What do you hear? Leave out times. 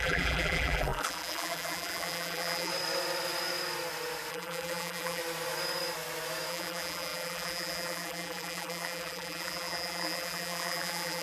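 Small quadcopter drone's propellers buzzing in flight.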